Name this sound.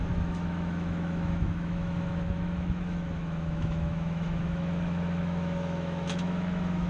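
boom lift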